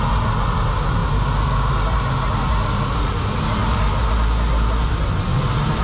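Dodge Challenger doing a burnout: engine held at high revs and tyres spinning, a loud, steady rush of noise.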